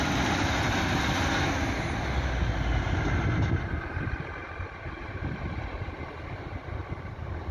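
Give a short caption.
An East Midlands Railway Class 156 Super Sprinter diesel multiple unit passing close by.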